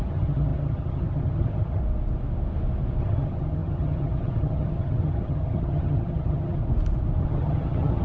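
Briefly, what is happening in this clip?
Steady road noise of a car driving on the interstate, heard from inside the cabin: even tyre and engine noise with a faint steady hum.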